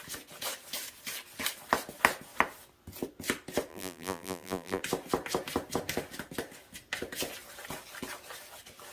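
A spatula stirring a bowl of dry flour mixture, a quick run of soft scraping taps against the sides of the mixing bowl at about four a second. The strokes thin out briefly near the end, then pick up again.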